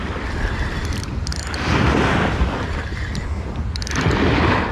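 Surf washing onto the beach, swelling twice, over the low rumble of wind on the microphone. Short runs of fine clicking come from a spinning reel being cranked.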